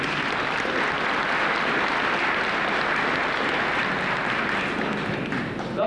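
Audience applauding, a steady dense clapping that eases off near the end.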